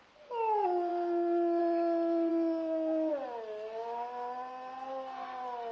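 Grey wolf howling: one long howl that slides down briefly at its start, holds a steady pitch, then drops to a lower pitch about three seconds in and holds there until it stops just before the end.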